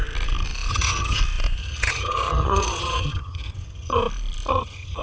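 Wordless grunts and exclamations from the angler as he fights the fish to the kayak: one drawn-out falling call about two seconds in, then a run of short calls about every half second near the end, over a low wind rumble.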